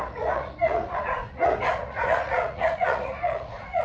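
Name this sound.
dog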